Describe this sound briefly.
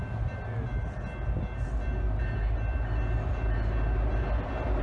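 BNSF coal train, led by two diesel locomotives, approaching: a low rumble of engines and wheels that grows louder as it draws near.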